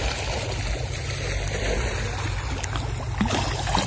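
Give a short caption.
Steady outdoor noise beside a fish pond.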